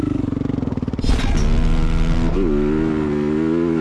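Dirt bike engine ticking over, then about a second in the throttle snaps open and the bike pulls away, the engine running at a steady higher pitch with a brief dip and rise partway through.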